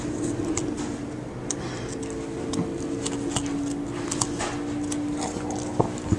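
Paper flower petals bent and handled by fingers, giving faint scattered clicks and light crinkles over a faint steady hum.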